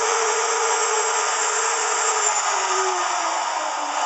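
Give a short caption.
Wood router motor running at full speed with a steady high whine.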